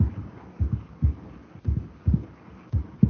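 A run of low, muffled thumps, about two a second and unevenly spaced, over a faint hum.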